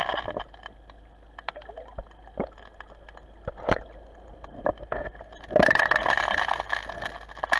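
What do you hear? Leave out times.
Underwater sound of suction dredging.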